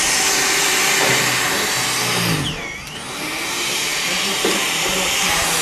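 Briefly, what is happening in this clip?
Small snow thrower's motor running under load.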